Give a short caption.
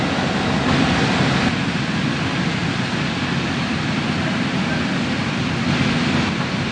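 Steady rushing air noise, even and unbroken, with no distinct knocks or tones.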